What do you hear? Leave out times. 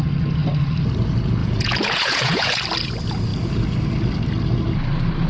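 A mesh net trap being hauled up by its rope and handled in an aluminium boat: water splashing and dripping, with frequent knocks and clicks of the rope and trap frame against the hull, over a steady low hum.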